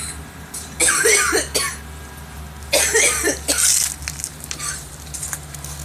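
A person clearing their throat twice, a second or so apart, over a low steady hum.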